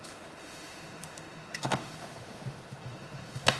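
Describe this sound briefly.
A handful of separate sharp taps and clicks: a hand handling a screwdriver and the laptop case on a bench.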